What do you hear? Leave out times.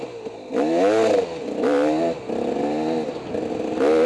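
Dirt bike engine revving up and falling back over and over as the rider works the throttle along a twisty trail, with scattered knocks and clatter from the bike over rough ground.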